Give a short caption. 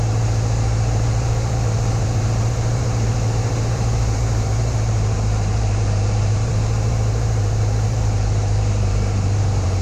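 Cessna 172's piston engine and propeller droning steadily, heard from inside the cabin during the approach and landing.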